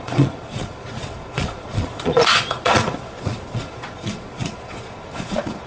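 Hand tossing oiled, seasoned potato cubes in a disposable aluminium foil tray: soft rustling and clicking of potato pieces against each other and the foil, with one louder crackle about two and a half seconds in.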